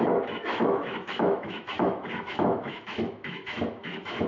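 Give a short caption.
A few hammer taps on the wooden pegs of the benchtop.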